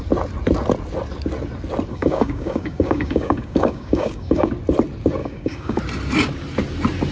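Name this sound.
cat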